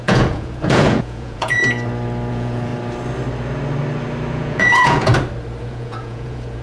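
Microwave oven: the door is shut with two loud knocks, a short beep sounds, and the oven runs with a steady hum for a few seconds. About five seconds in, a beep marks the end of the cycle and the door is popped open with another pair of knocks.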